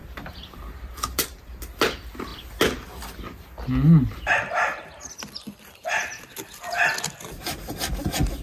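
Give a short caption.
Vegetables being cut by hand on wood: a kitchen knife chopping on a wooden board and a wooden vegetable slicer scraping.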